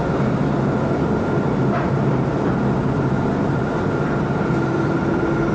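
Dubai Tram (Alstom Citadis) car running along its track, heard from inside the cabin: a steady low hum with a thin, steady high whine over it. There is a short click about one and a half seconds in, and a lower steady tone joins near the end.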